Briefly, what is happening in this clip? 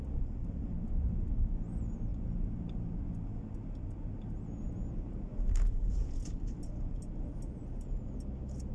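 Car engine and road noise heard inside the cabin as the car pulls away and picks up speed.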